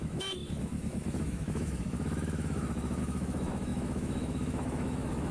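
Sport motorcycle engine running under way at low speed; it rises in level about one and a half seconds in and then holds steady. A brief horn toot sounds about half a second in.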